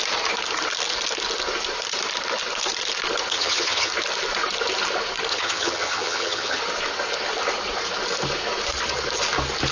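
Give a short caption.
Dried corn being shelled by hand.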